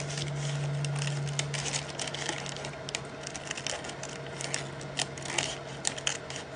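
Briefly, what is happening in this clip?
Small scissors snipping through a paper pattern and fabric.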